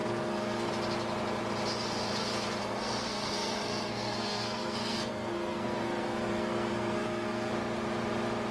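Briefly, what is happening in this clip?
Old circular sawmill running between cuts: its power unit runs steadily, turning the big circular saw blade free through flat belts and pulleys.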